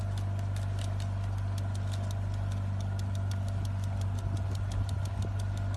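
Motorboat engine running steadily: a loud, even low hum with a fast, regular ticking over it.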